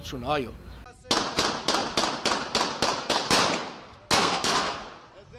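Rapid gunshots in a street, one crack after another at about five a second for over two seconds, each trailing off in echo, followed by a few more shots.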